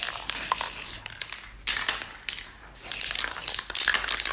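Aerosol spray paint can hissing in short bursts as it coats the canvas edges, with a plastic sheet crinkling under the canvas, the crinkling densest in the last couple of seconds.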